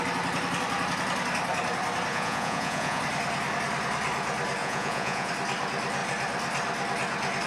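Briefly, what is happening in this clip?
2008 Suzuki Boulevard C90T's 1462 cc V-twin engine idling through aftermarket Cobra exhaust pipes. It comes in suddenly and runs steadily.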